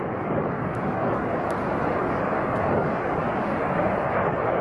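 F-15J fighter's twin F100 turbofan engines running in a display flight overhead: a steady, loud jet noise.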